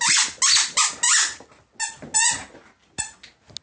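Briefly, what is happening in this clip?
Great Dane chewing a squeaky toy.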